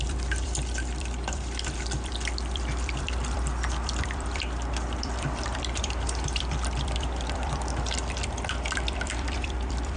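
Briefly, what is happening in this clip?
A whisk beating a mayonnaise dressing in a stainless steel bowl: quick, irregular clicks of the whisk against the metal over a wet stirring sound.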